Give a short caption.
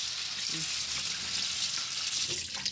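Kitchen faucet running onto a gutted fish and plastic cutting board in a stainless steel sink, a steady splashing of water, with a few sharp knocks from handling the fish and board.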